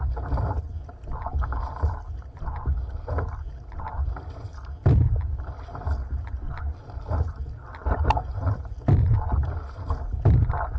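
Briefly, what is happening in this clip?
Paddle strokes of a va'a (outrigger canoe) heard from a camera on the hull just above the water.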